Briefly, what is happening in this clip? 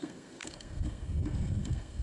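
Gusty wind buffeting an action camera's microphone in uneven rumbling gusts, with a few sharp clicks scattered through it.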